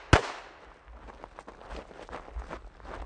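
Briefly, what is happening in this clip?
Smith & Wesson M&P9 Pro 9mm pistol firing twelve shots in six quick pairs, two shots per target, each shot cracking sharply and ringing out briefly.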